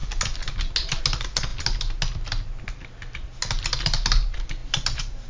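Computer keyboard typing, fast irregular key clicks in two quick runs with a short pause between, as an address is keyed into a web form.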